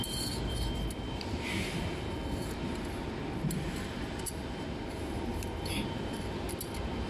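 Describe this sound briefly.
Small clicks and rubbing as cables and plastic connectors are handled and fed down an electric scooter's hollow metal stem tube, over a steady background hum.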